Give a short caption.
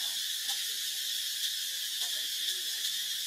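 A steady insect chorus: a shrill, unbroken drone holding one pitch throughout.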